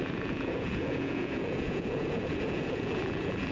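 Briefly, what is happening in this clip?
Yamaha RD400's two-stroke parallel-twin engine running steadily at cruising speed, heard from the rider's helmet chin mount with wind rush over the microphone.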